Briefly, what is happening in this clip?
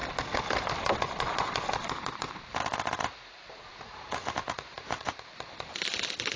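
Paintball markers firing in a firefight, with sharp pops scattered through.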